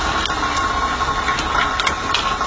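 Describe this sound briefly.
Electric draught fan whirring on the chimney of a miniature live-steam locomotive while steam is raised.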